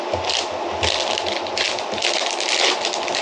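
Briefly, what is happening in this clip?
The plastic lid and inner seal of a Meiji Bulgaria yogurt tub being peeled off and crumpled by hand: a run of irregular crinkles and crackles over a faint steady hum.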